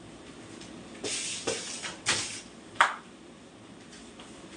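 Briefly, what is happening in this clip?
Broom sweeping a tiled floor in short, irregular swishing strokes, with the dustpan knocking against the floor now and then.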